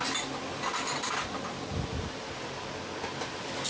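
Clinks and knocks of stainless steel kitchen bowls and utensils being handled: one just after the start, a quick run of them around a second in, and one more near the end, over steady background hiss.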